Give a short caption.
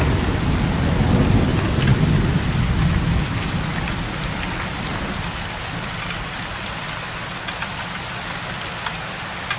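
Thunderstorm: thunder rumbling over rain.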